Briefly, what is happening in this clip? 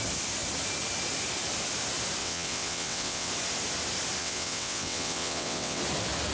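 Jet engine of a jet-powered Kenworth drag truck running loud and steady: a dense rushing noise with a thin high whine on top.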